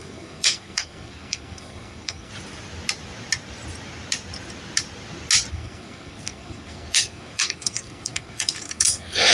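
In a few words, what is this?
plastic bricks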